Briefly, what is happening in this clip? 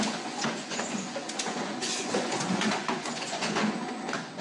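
Automatic plasticine cup packing machine running, with a steady clatter of many short clacks and knocks.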